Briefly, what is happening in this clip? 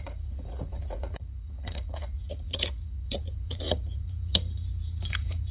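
Scattered small metal clicks and clinks of needle-nose pliers, nuts and the saw chain being handled while nuts are started on the bolts of a chainsaw mill cutting guide, over a steady low hum.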